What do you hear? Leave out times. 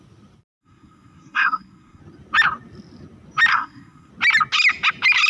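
Grey francolin calling.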